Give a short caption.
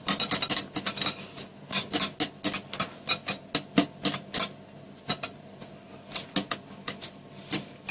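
Wire whisk beating thick cheesecake batter in a glass bowl.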